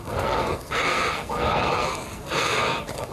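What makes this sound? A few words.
breathing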